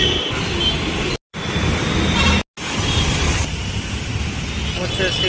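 Busy city road traffic running steadily, with a vehicle horn sounding briefly near the start. The sound cuts out twice for a moment.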